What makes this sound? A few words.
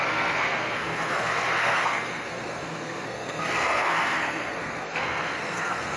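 ocean waves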